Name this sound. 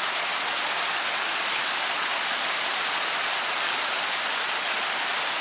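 flowing water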